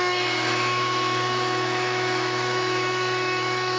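Vevor benchtop thickness planer with a three-blade cutterhead running under load, planing a board that feeds through it in a light skim cut off the top. The motor and cutterhead make a loud, steady whine.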